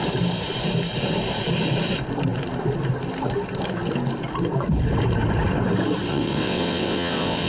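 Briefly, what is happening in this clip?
Scuba diver breathing through a regulator underwater: a burst of exhaled bubbles.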